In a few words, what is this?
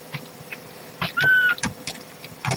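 kitten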